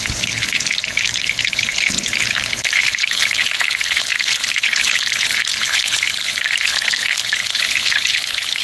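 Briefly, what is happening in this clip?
Whole fish sizzling as it roasts in a frying pan, a dense crackling hiss.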